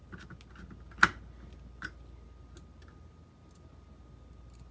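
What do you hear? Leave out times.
Small screwdriver turning tiny screws into the Hubsan Zino drone's main board: runs of faint clicking and ticking.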